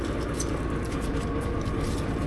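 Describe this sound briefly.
A boat's outboard motor running steadily, a constant low hum with a steady pitch.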